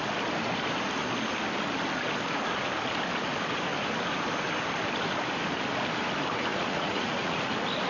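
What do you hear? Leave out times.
Small river flowing: a steady, even rush of running water.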